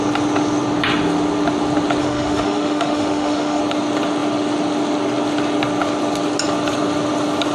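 Minced lemongrass frying in oil in a stainless-steel pot, with wooden chopsticks stirring and clicking against the pot a few times. Under it runs a steady hum from the induction cooktop.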